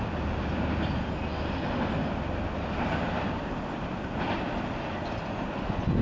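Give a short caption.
Freight train of double-stack container cars rolling past, with steady wheel-on-rail rumble.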